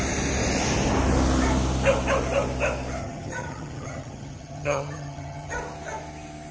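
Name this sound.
dog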